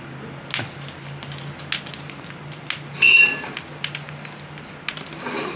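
Scattered light taps and clicks of a kitten playing on a floor mat, pawing at a wand toy's dangling balls. There is a short high-pitched squeak about halfway through, over a steady low hum.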